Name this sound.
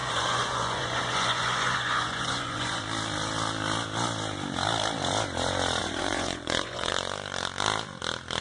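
dirt bike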